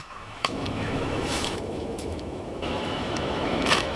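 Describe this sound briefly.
A few sharp wooden knocks.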